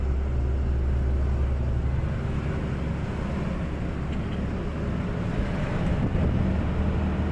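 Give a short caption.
Truck's diesel engine running while driving, heard from inside the cab, with steady road noise.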